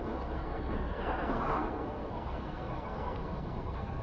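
Motorcycle riding at steady road speed: a low engine drone under a rush of wind and road noise, with a brief swell of noise about one and a half seconds in.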